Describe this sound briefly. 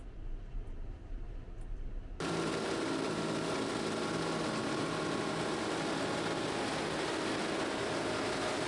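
Nexat combine harvester running in canola: a steady mechanical drone of engine, header and threshing drive, with several steady hums through it. The sound changes abruptly a few times.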